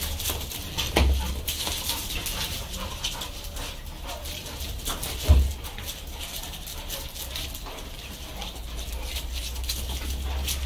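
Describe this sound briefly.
Pit bull–type dogs scuffling in play on a tiled floor, claws clicking and scraping as they dash after a swung rag.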